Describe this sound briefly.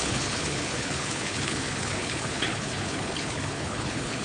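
Roux of butter and flour sizzling steadily in a nonstick frying pan as milk is stirred into it with a wooden spatula, with a few light clicks of the spatula against the pan.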